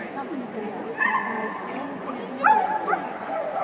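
A dog barking twice, once a little over a second in and again just under three seconds in, the second bark the louder, over distant voices.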